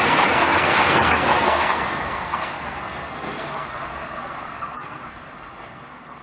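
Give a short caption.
Locomotive-hauled passenger train passing at speed.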